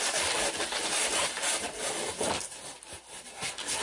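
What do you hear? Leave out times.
Paper and cardboard packaging rustling and scraping as a parcel is handled and unpacked.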